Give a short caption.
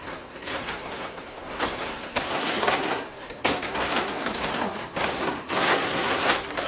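A large tablecloth rustling in repeated bursts as it is gathered and folded off a dining table.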